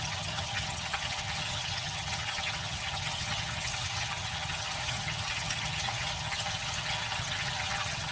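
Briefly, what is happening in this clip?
Fish head frying in hot oil in a non-stick pan: a steady sizzle.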